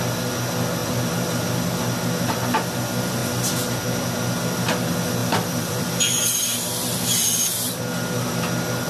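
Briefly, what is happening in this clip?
Table saw running steadily with a constant motor hum, its blade cutting through wooden board in four short hissing bursts.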